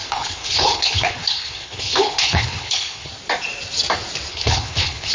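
Table tennis rally: the ball clicking sharply off the bats and the table in a quick, irregular back-and-forth, about two or three hits a second, with a few short squeaks mixed in.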